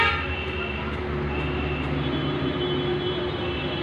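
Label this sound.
vehicle horn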